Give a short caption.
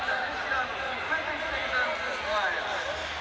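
Indistinct chatter of a crowd of spectators, voices overlapping with no clear words, over a steady low rumble.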